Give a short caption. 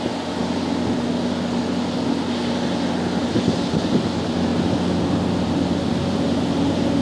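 Steady low mechanical hum with wind noise on the microphone.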